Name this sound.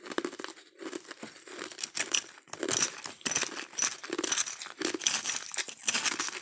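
ice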